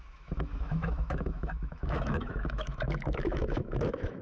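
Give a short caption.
Water sloshing and gurgling around a GoPro as it moves underwater and breaks the surface, with many sharp knocks and splashes.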